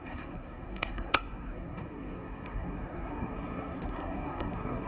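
Gloved hands handling a Stihl MS250 chainsaw with its engine off: two sharp clicks close together about half a second in, over a steady low background rumble.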